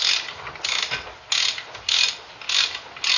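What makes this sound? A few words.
ratchet wrench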